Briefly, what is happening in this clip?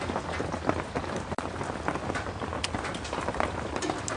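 Heavy rain falling steadily: a dense patter with many small sharp drop clicks.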